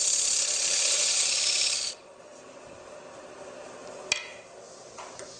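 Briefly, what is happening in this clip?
Square-end scraper cutting into wood spinning on a lathe.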